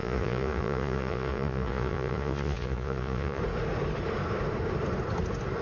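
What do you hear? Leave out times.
Steady engine and tyre noise of a car driving along an asphalt road, heard from inside the cabin.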